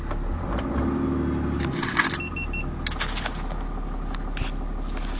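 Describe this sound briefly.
Dodge Ram pickup's engine started with the key, keys jangling in the ignition.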